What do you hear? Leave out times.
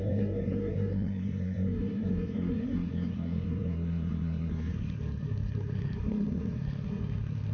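Engine of a small vehicle running steadily while driving.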